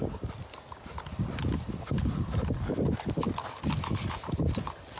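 Walking footsteps through long grass, a dull thump about two to three times a second.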